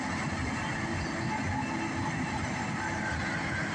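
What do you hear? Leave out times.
Claas self-propelled forage harvester running steadily under load, chopping standing corn and blowing silage out its spout, with a tractor running alongside. A continuous mechanical drone with faint steady whining tones over a low rumble.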